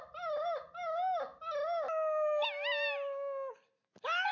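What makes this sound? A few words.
dog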